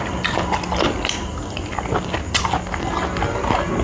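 Close-miked chewing of a cucumber slice: crisp crunches and wet mouth clicks, the loudest about a second in, then softer chewing.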